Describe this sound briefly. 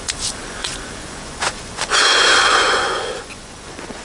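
Sharp hand claps: one early on.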